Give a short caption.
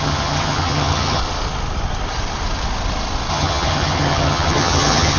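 Riding noise from a KTM 390 Adventure X at road speed: its single-cylinder engine running under heavy wind rumble on the camera's microphone, with road and traffic noise.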